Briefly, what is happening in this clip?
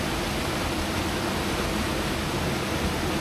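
Rapids of the Verzasca River: white water rushing steadily over and between boulders.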